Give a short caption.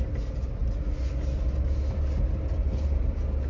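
A motor vehicle's engine running.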